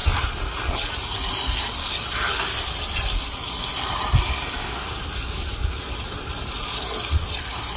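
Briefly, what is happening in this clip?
Water from a garden hose running and splashing against a truck tyre and wheel as the suds are rinsed off.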